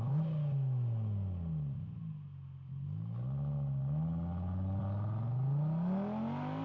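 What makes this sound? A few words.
car exhaust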